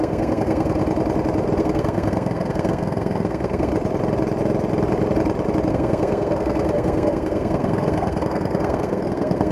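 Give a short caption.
Racing kart engine idling steadily at a constant speed, with no revving.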